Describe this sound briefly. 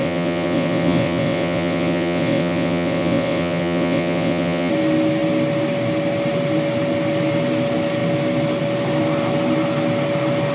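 NMBS MR62 diesel railcar under way, heard in the driver's cab.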